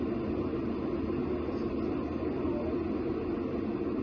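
Steady cabin noise of a commercial airliner in flight: jet engine and airflow noise heard from inside the passenger cabin, even and unchanging.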